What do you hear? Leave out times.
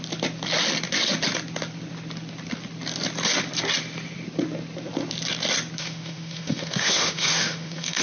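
Gift wrapping paper being torn and crinkled by hand in short, irregular rips, over a faint steady hum.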